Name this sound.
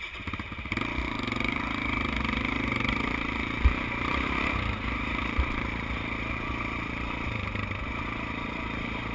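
dirt bike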